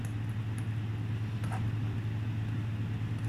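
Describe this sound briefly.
Steady low hum from room equipment, with a few faint scratches of a ballpoint pen writing on a paper form.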